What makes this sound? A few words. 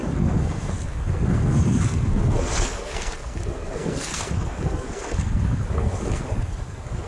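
wind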